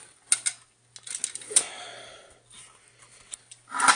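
Handling noise: a few sharp clicks and knocks with some rustling in between, over a low steady hum.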